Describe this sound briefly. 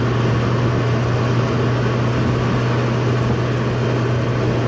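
Vehicle engine and road noise heard from inside the cab while cruising on a highway, a steady drone.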